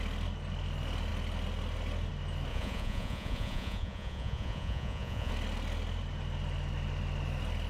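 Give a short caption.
International DT360 inline-six diesel running steadily at idle, driving the Hiab knuckle boom crane's hydraulics, with a high whine that sags and recovers in pitch several times as the boom is worked.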